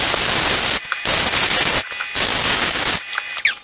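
Wire-feed welder arcing on steel angle iron in three short bursts of steady hiss, each under a second long with brief pauses between. The arc stops about three seconds in.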